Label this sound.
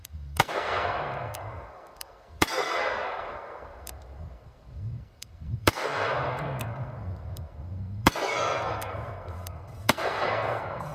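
revolver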